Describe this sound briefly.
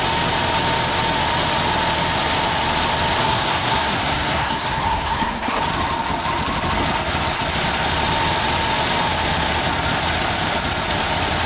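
AMC 258 straight-six engine in a 4x4 AMC Eagle idling steadily and running horribly, with a steady high whine over the engine noise.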